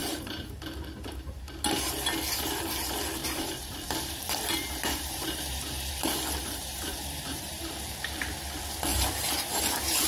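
Sugar syrup bubbling at the boil in a metal pot, stirred with a steel ladle that scrapes and clicks against the pot now and then. The syrup is being cooked to just under one-thread consistency.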